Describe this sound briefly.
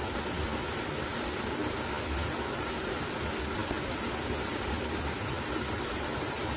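Steady, even rushing noise of the forest surroundings.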